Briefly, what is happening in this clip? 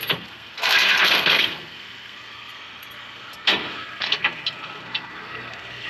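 Heavy steel tie-down chain clanking and rattling against a steel trailer deck as it is handled.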